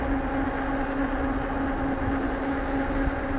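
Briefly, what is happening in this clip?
Nakto F6 electric fat bike riding at speed on pavement: a steady hum from its motor and fat tyres, which rises a little in pitch as the bike speeds up, over a low rumble of wind on the microphone, with a couple of brief whooshes.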